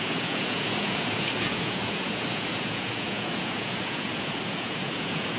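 Steady outdoor background hiss, even and unchanging, with a faint tick or two.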